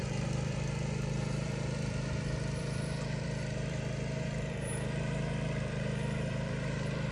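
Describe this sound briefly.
Riding lawn mower engine running steadily under load as it tows a trailer carrying a heavy wooden utility pole across grass.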